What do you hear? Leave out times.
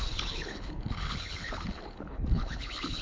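Spinning reel's drag ticking as it gives line to a large tuskfish pulling hard on a bent rod, under steady wind noise on the microphone.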